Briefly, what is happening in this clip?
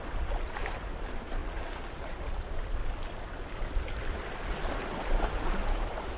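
Small waves washing and splashing against jetty rocks.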